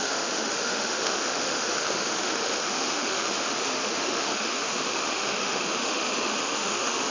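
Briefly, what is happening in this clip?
Rocky stream tumbling over boulders and small cascades.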